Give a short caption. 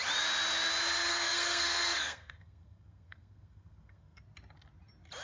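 Ridgid cordless drill/driver with a Torx 27 bit driving screws into an aluminum plate.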